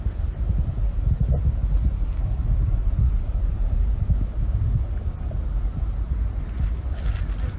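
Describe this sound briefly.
Insects chirping steadily in a fast, even, high-pitched pulse.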